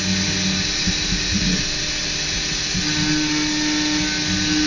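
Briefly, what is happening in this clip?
CNC mill (DMG Mori DMU50) with its spindle running while a small end mill cuts along the edge of a 6061 aluminium part. It makes a steady high hiss over a low machine hum that shifts pitch a few times as the tool moves along the contour.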